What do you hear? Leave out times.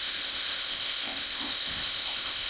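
Steady hissing from cooking on the stove.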